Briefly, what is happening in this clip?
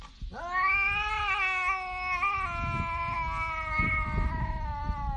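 Tabby cat yowling in two long, drawn-out calls.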